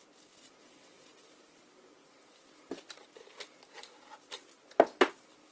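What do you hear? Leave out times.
Handling noise from hair dye being worked onto wet hair with gloved hands and a tint brush: scattered light taps and clicks.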